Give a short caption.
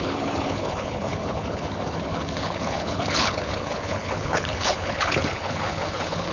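Lego Powered Up train motor whirring steadily as the plastic passenger train runs along plastic Lego track, with scattered sharp clicks from the wheels crossing the track joints.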